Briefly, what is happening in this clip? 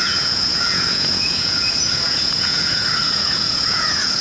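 Insects and a bird calling.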